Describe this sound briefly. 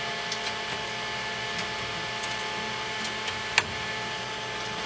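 Homemade microwave oven built from the internals of several microwaves running, a steady electrical hum with several steady tones, broken by scattered short clicks.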